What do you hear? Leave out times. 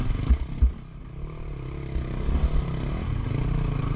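KTM 300 XC-W TPI's two-stroke single-cylinder engine running under load as the bike picks its way up rocky trail.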